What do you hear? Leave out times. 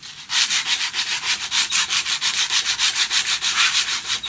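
Hand-sanding a carved wooden stick with sandpaper.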